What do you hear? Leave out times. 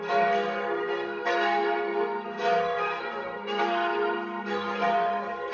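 Swinging church bells of a 1948 Petit & Fritsen ring, heard up close in the bell chamber.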